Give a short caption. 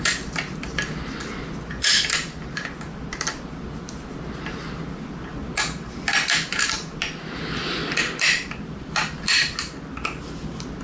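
Irregular sharp metal clicks and taps of a screwdriver working inside a Ford flathead V8 carburetor body as the parts are handled.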